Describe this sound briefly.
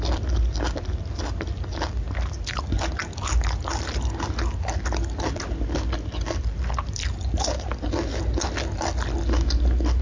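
Close-miked chewing and biting of a hand-eaten meal of fish, rice and vegetables: wet, crisp mouth clicks and crunches.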